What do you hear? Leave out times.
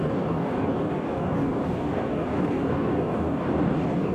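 Steady engine and air noise inside the cabin of an aircraft in flight, an even, unchanging rush heard from within the plane.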